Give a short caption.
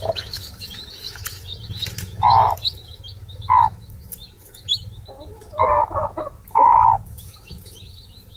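Newly hatched chicks peeping in short, high, downward-sliding chirps.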